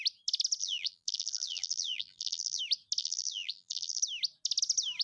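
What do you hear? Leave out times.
Cigun (ciblek gunung, a prinia) calling non-stop.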